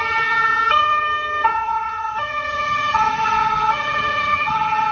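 Two-tone siren of a MAN ambulance van on an emergency run, alternating between a high and a low note about every three-quarters of a second, both notes dropping slightly in pitch as it passes.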